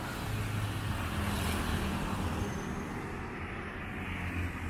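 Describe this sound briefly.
City street traffic.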